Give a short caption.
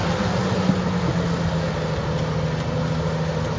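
Diesel engines of heavy earthmoving machines, a Liebherr 934C crawler excavator and a Caterpillar D6T crawler dozer, running as a steady low drone while they dig and push soil.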